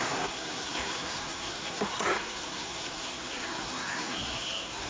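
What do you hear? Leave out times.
Chicken pakora pieces deep-frying in hot oil in a large aluminium kadai: a steady bubbling sizzle.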